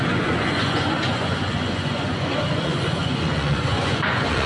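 Street background noise: a steady low hum of distant traffic, with one sharp knock about four seconds in.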